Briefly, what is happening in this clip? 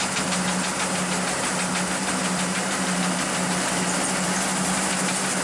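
Straddle olive harvester at work over a hedgerow row of olive trees: its engine and shaking head running steadily as the machine strips the branches.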